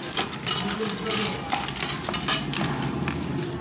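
A hand mixing raw chicken pieces with spices in a steel bowl, with irregular clicks and knocks as the bowl shifts about on the floor.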